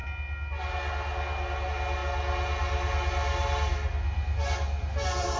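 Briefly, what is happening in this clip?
Diesel switcher locomotive sounding its air horn as it approaches and passes a grade crossing.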